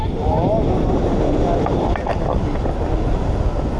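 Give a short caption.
Wind rushing steadily over a camera microphone carried through the air by a tandem paraglider in flight.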